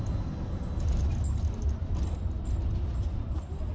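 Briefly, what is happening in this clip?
Hino AK8 bus's diesel engine making a steady deep drone, heard from inside the cabin as the bus rolls slowly into a bus terminal, with light rattles from the cabin.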